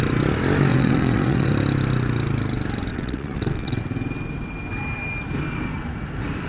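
Honda CG 150 Fan motorcycle's single-cylinder engine running at low speed in slow traffic, the revs falling away over a couple of seconds as it eases off, then running on low.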